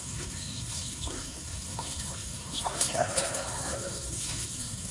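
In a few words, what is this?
rooster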